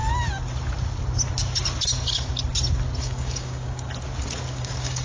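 A young macaque gives a short call that rises and falls, just after the start. About one and a half seconds in comes a quick run of short, high squeaks and chirps, all over a steady low background hum.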